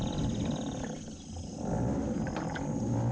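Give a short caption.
Wind buffeting the camera's microphone: an uneven low rumble that swells and fades, with a few faint light clicks.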